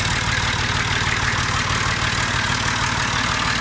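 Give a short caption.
Massey Ferguson 240 tractor's three-cylinder diesel engine idling with a steady clatter.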